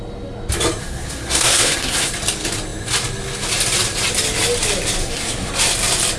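Small handling sounds of a plastic honey jar being opened and a plastic measuring spoon scooping thick honey from it. A click about half a second in is followed by irregular scrapes and clicks.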